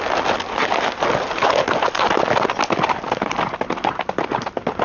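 A horse galloping: a quick, uneven clatter of hoofbeats, louder in the first half and fading toward the end.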